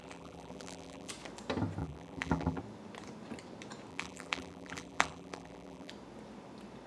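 Someone eating: chewing and mouth sounds, with scattered light clicks and scrapes of a plastic fork in a plastic food container. Two short hums come about two seconds in.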